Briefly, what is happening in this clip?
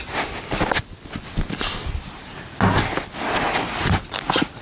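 Handling noise from a hand-held camera.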